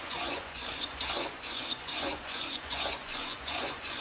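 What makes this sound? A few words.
hand plane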